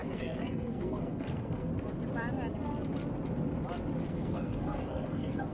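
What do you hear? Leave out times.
Steady running noise of a moving road vehicle heard from on board, engine and road noise together, with voices talking over it at intervals.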